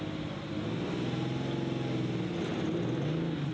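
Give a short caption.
Volkswagen Phaeton W12 engine in a Volkswagen Fridolin pulling away and accelerating.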